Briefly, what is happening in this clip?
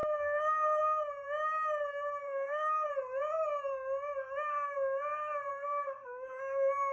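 Dogs vocalising.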